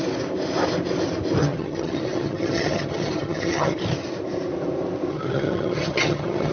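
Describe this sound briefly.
A thin bamboo fishing-rod tip being shaved down with a hand shaving tool.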